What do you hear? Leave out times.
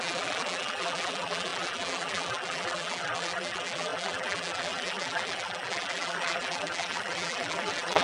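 Steady wash of sea waves breaking on a rocky shore.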